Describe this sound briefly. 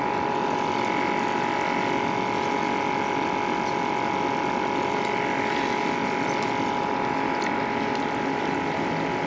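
A steady mechanical hum with a few fixed tones in it, over a constant wash of noise, as from a running pump or similar machinery.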